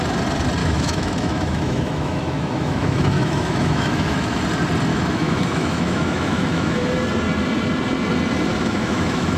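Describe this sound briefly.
Takeuchi TL12V2 compact track loader's diesel engine running steadily as the machine travels across the dirt pad on its rubber tracks.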